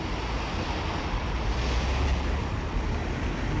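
Steady road traffic noise from vehicles crossing the bridge, a low rumble that swells about two seconds in.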